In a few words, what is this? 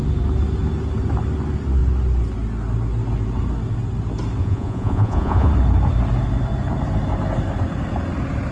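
van engine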